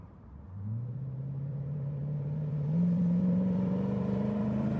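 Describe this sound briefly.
Corvette C3's V8 engine accelerating as the car drives past.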